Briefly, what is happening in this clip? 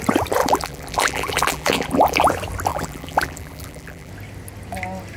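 Koi splashing and gulping at the water's surface as they crowd a feeding hand.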